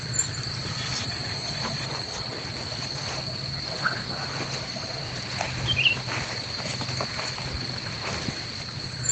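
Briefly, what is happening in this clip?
A steady high-pitched insect trill over a low hum, with faint scattered small ticks and crinkles of a sheet of paper being handled and folded.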